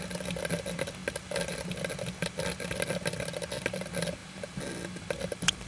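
Quick, faint clicking of computer keyboard keys as code is typed, over a faint steady hum.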